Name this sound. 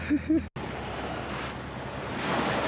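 wind and surf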